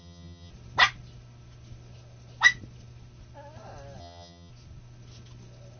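Shih tzu barking to wake its owner: two short sharp barks about a second and a half apart, then a brief wavering whine.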